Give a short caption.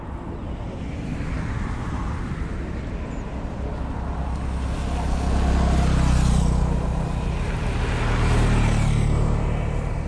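Motor vehicles passing close by on a road. Two go by in quick succession, each swelling and falling in pitch as it passes.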